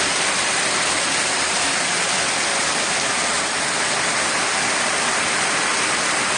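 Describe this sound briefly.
Water rushing steadily into a flood test tank, flooding the floor around sandbags stacked against a door.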